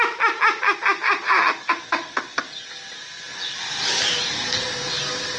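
A voice sounding in quick repeated pulses, about four a second, that fade away over about three seconds. Then faint steady background noise with a thin steady tone.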